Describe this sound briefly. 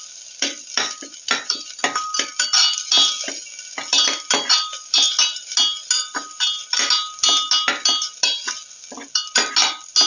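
A spatula stirring and scraping garlic cloves and shallots around a stainless steel pan.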